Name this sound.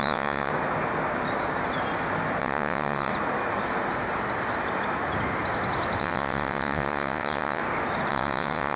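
train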